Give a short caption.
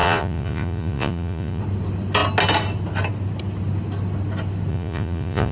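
Hex driver turning small screws against nuts on a VEX metal frame.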